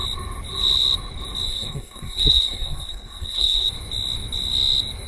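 Crickets chirping: a high-pitched trill in short, uneven pulses repeating throughout.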